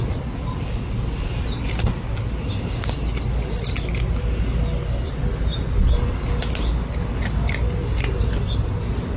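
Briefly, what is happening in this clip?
Garden ambience.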